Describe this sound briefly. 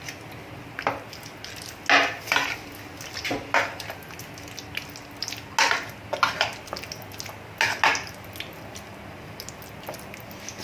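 Prawns being mixed into a thick marinade by hand in a plastic bowl: irregular sharp knocks and clicks of the hand and bowl, several in quick succession.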